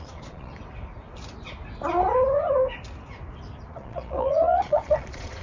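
Domestic hens calling: two drawn-out, wavering calls a couple of seconds apart, with light clicks of scratching and pecking in between.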